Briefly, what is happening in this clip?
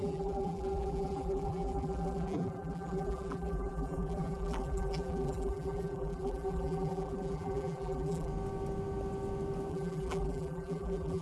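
Cabin noise inside a taxiing Airbus A320-232: a steady engine hum with one held tone, over a low rumble.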